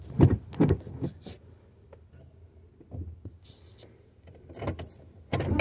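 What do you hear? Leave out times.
Starter cranking the 1986 Chevrolet Caprice Classic's engine, which has sat unstarted for a year, heard from inside the cabin.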